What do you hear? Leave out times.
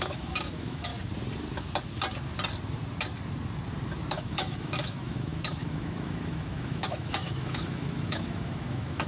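Greens sizzling in a hot wok while a metal spatula scrapes and clanks against the pan.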